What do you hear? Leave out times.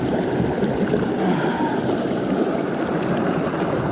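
Rocky mountain brook running over boulders and small cascades: a steady rush of water.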